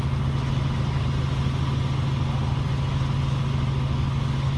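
Helicopter in flight heard from inside the cabin: a loud, steady low drone of engine and rotor that does not change.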